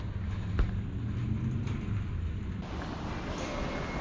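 Low rumble of a motor vehicle in a parking lot, with a few sharp knocks. About three seconds in, it cuts abruptly to a brighter, steady hiss of background noise with a faint high tone.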